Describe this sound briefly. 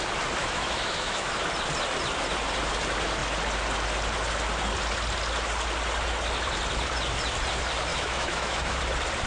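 Shallow river running over gravel and stones, a steady rushing of water.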